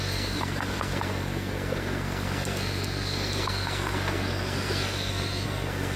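Distant boat engine droning steadily, with a few faint high chirps and a thin wavering whistle over it.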